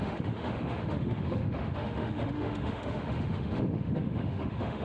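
A fishing boat's engine running with a steady low rumble, with wind buffeting the microphone.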